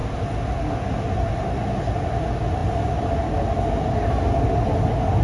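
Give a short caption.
Hyundai Rotem R-Train electric multiple unit heard from inside the passenger car as it pulls out of a station. A low running rumble grows gradually louder as the train picks up speed, with a steady mid-pitched whine over it.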